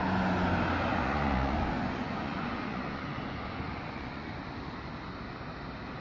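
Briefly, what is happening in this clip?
A car drives past on the road.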